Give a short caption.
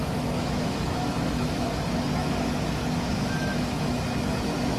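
Steady airport ramp noise: a continuous drone of jet aircraft and ground service vehicles, with a low hum under an even hiss.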